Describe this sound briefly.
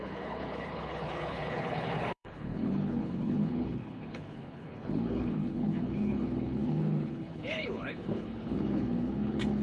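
Mack semi-truck's diesel engine heard from the cab while under way, its note changing in steps a few times before it settles into a steady run at road speed.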